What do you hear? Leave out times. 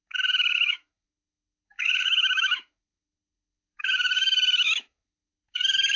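Asian palm civet (musang pandan) calls used as a hunting lure.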